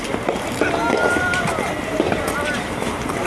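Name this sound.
tennis ball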